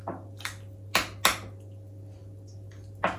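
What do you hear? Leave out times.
Metal spoon clinking and scraping against a small glass bowl as plain yogurt is scooped into it.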